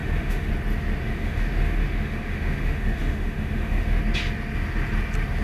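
Steady running rumble and hum of a First Great Western diesel multiple unit, heard from inside the passenger carriage as the train travels along the line. A short hiss comes about three-quarters of the way through.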